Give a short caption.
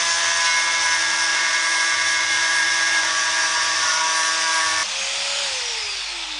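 Corded angle grinder cutting into a rounded-off steel brake disc retaining screw, a steady high whine.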